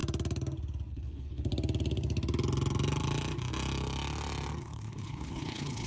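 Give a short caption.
Royal Enfield Bullet single-cylinder motorcycle engine revved hard while its rear wheel spins in loose soil.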